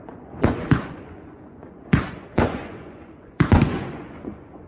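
Aerial fireworks bursting: sharp bangs that come in three pairs about a second and a half apart, each bang ringing out briefly as it fades.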